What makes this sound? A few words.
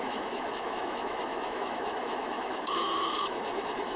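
pencil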